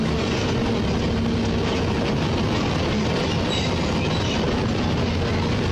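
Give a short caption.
Vehicle driving on a rough gravel road, heard from inside the cab: a steady engine drone mixed with tyre noise over the loose stones.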